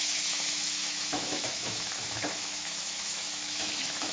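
Pieces of pekasam ikan lais, fermented lais fish coated in fermented rice, sizzling hard in hot oil in a wok just after being put in: a dense steady hiss with a few crackles.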